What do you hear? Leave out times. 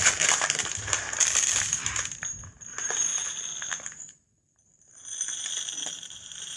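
Dried beans poured from a plastic bag into glass Petri dishes, a dense rattle of many small beans clicking on glass. There are two pours.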